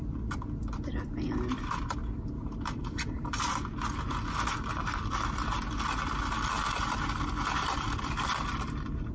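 A plastic straw stirring ice in a plastic iced-coffee cup, the ice rattling and the straw scraping in the lid, busiest from about three and a half seconds in until near the end. Under it runs a steady low rumble inside the car.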